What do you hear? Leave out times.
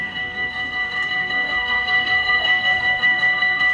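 Dutch level-crossing warning bells ringing in rapid, even strokes while the half barriers lower.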